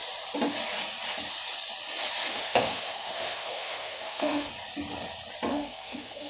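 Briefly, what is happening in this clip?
Masala-coated tilapia (jalebi fish) frying in oil on a flat griddle with a steady sizzle. A metal spatula scrapes and clicks against the pan many times as the fish are turned over.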